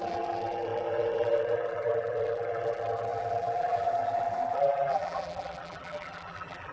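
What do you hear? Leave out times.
Single-cylinder two-stroke 60 cc engine, converted from a Sachs Dolmar chainsaw, running on a large radio-controlled model biplane.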